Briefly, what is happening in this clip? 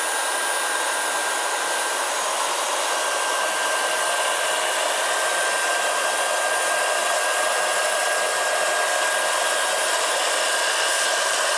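Turbine engine and coaxial rotors of a 1/5-scale RC Kamov Ka-32 model helicopter running as it hovers and sets down, a steady rushing hiss with a thin high whine.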